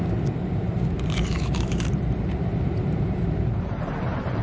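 Steady low drone of a Boeing 747-400 cabin in flight, with a short burst of crunching about a second in: a bite into a hard-frozen chocolate-coated Mars bar ice cream.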